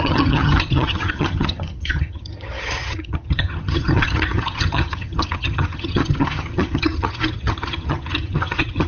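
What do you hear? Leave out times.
Wet chewing and mouth smacking while eating beef-intestine hot pot with glass noodles and broth: a dense run of small clicks.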